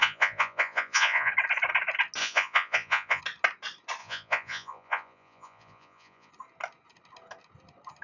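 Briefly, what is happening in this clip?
Budgerigar chattering.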